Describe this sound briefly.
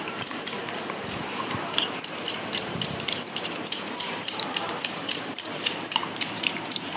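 Red plastic spoon beating curd in a glass bowl.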